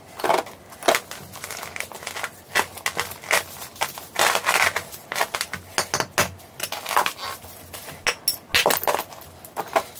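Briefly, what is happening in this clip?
Pieces of a large lump of natural chalk being snapped and broken off by hand, with irregular sharp cracks and dry crunching as the chalk splits and crumbles.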